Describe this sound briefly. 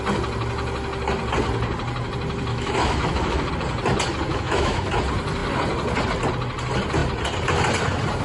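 Peterbilt 520 automated side-loader garbage truck running as it pulls up.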